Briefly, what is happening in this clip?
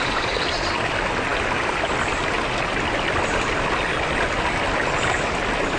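A fountain's water splashing and trickling steadily, without a break.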